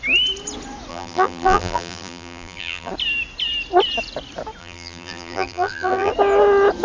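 Several hens clucking and calling close up: a scattered run of short rising calls and brief squawks.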